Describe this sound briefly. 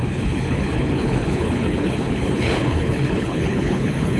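2001 Bombardier R142 subway car running through the tunnel, heard from inside the car: a steady rumble of wheels on rail.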